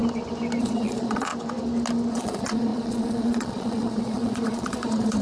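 Screwdriver and hand working on a scooter's plastic air filter cover as it is screwed back on: scattered sharp clicks and taps of plastic and metal, over a steady low hum.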